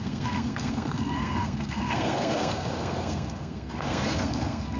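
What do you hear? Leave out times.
Electric motors and gears of a six-wheel radio-controlled truck whining as it drives over dirt, the whine coming and going with the throttle.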